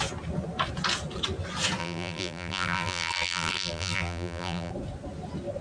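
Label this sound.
rustling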